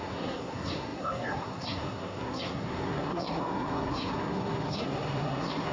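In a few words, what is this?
bird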